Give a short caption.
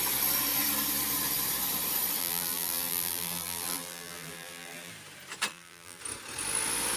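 Mitsubishi Fuso Canter truck's diesel engine revving hard under load, with a hiss over it, as the heavily loaded truck's rear wheels spin in mud, unable to climb.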